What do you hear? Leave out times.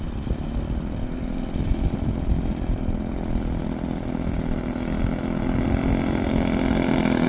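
Twin Laser 120 four-stroke glow engines of a large radio-controlled P-38 Lightning model running as it taxis on grass.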